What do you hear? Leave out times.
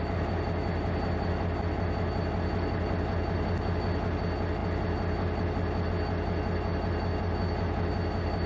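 A V/Line A class diesel-electric locomotive running steadily: a deep, even engine drone with a few steady tones over it, unchanging throughout.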